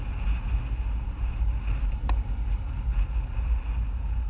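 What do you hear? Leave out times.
Riding a motorcycle through street traffic.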